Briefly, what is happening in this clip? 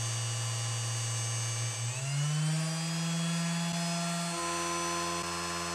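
Woodpecker 3018 CNC's upgraded DC spindle motor running on a pulse-width-modulation speed controller. It speeds up from low speed in several steps, its whirr rising in pitch at each step.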